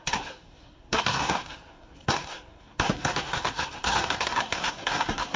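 Machine gun firing blanks in rapid bursts: a short burst about a second in, a single shot just after two seconds, then near-continuous firing over the last three seconds.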